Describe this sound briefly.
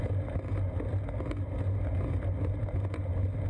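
Steady low rumble of road vibration and wind on a seat-post-mounted GoPro Hero 2 while a bicycle rides along asphalt.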